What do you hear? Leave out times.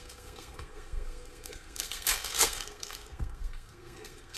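Trading-card pack wrappers crinkling and tearing as packs are opened by hand, in a few short rustling bursts.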